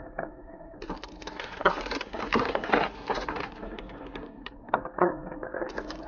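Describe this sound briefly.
Thin ice cracking and breaking in a dense, irregular run of sharp cracks as a polar bear pushes up through the ice sheet from below.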